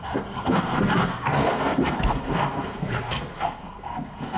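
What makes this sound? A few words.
dog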